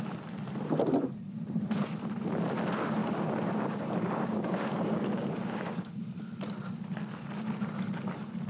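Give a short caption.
Mountain bike tyres rolling fast over a packed dirt trail, with steady wind rumble on the microphone and the rattle of the bike over rough ground.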